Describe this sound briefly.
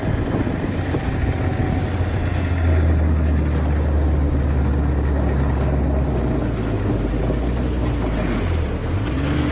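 Snowmobile engine running under way.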